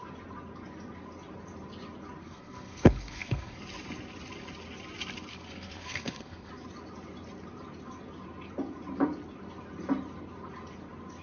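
Two sharp knocks about half a second apart, then a few softer taps, over a steady low hiss, in a plastic enclosure holding an African bullfrog.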